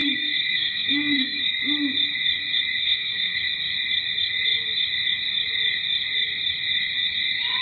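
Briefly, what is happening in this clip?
Night-time nature ambience: a steady, high insect chorus trilling throughout.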